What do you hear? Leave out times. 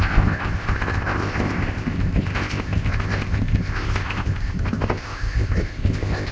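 Downhill mountain bike ridden fast down a dirt and rock trail: the rumble of knobby tyres on loose ground and frequent clattering knocks from the bike over bumps, under heavy wind buffeting on the action camera's microphone.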